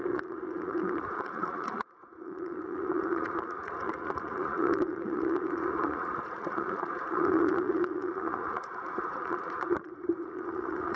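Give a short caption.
Muffled underwater noise picked up by a camera filming below the surface.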